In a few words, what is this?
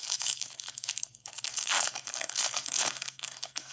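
foil wrapper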